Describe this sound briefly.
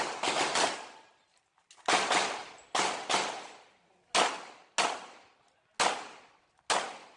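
Handgun fired in rapid pairs and short strings, about twenty shots with brief pauses between groups, each shot ringing out and dying away. A few hits ring on steel targets.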